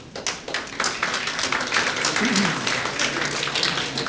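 Audience applauding: many overlapping hand claps that start about half a second in and thin out near the end.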